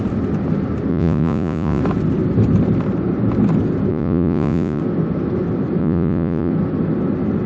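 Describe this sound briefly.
Vehicle driving on a city street: steady engine and road rumble, with scattered short knocks.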